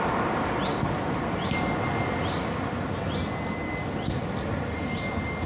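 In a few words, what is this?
bird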